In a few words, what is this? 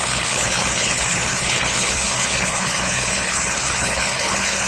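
tractor engine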